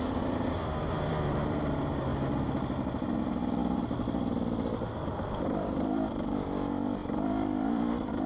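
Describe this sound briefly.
Enduro dirt-bike engine being ridden, revving up and down as the throttle opens and closes.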